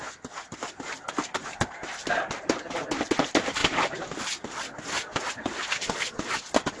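Irregular scraping and tapping strokes of a long-handled floor cleaner being worked over a tiled floor, mixed with shuffling footsteps.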